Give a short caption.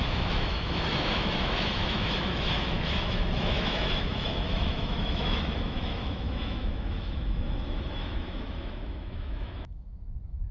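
Four-engine military jet transport flying low overhead: a steady jet roar with a high turbine whine that builds as it passes.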